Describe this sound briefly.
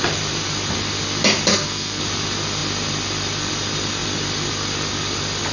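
Bath mixer tap running, water pouring steadily into a filling bath and churning up bubble-bath foam, over a steady low hum.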